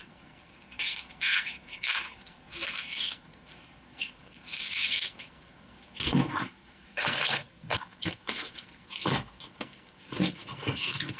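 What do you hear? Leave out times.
Large green onions being prepared by hand. First comes the soft tearing and rustling of their papery outer skin being peeled off.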